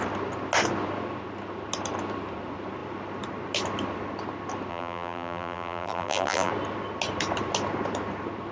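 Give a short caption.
Computer keyboard keystrokes from slow typing.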